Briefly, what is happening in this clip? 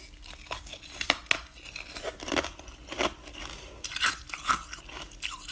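A person biting into and chewing packed crushed ice, with crisp, irregular crunches.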